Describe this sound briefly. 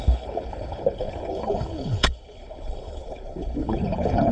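Underwater audio of scuba diving, muffled through a camera housing: the rumbling gurgle of a diver's regulator and exhaled bubbles.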